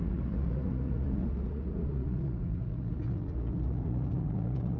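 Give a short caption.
Volkswagen Golf 7 GTI TCR's turbocharged four-cylinder engine under hard acceleration. Its revs climb and drop repeatedly with gear changes and lifts for corners.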